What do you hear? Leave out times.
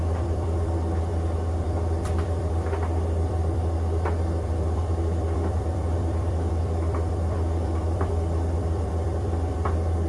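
Steady low hum, with a few faint clicks and taps now and then as carrot sticks are laid into a stainless steel tray.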